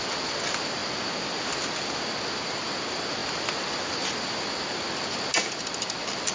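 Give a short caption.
Footsteps crunching through dry bamboo leaf litter, with twigs crackling and snapping.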